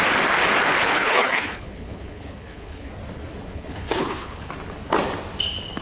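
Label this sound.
applause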